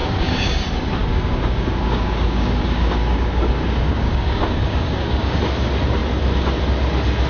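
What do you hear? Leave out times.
Diesel-hauled freight train rolling over a railway viaduct. The locomotive's engine runs under a heavy, continuous rumble of wheels on the rails.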